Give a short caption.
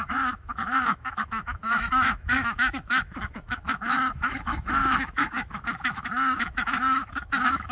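A group of young ducks quacking in a constant chatter of many short, overlapping calls.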